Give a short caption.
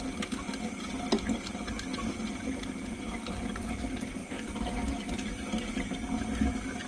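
Steady running and trickling water in a planted aquarium, the sound of its filter or pump circulation, with a few faint clicks.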